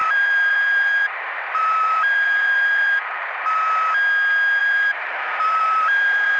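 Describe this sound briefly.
The 'Squeaky Wheel' (S32) shortwave utility station's channel marker on 5473 kHz, received in upper sideband on a Grundig YB 500 and heard through its speaker.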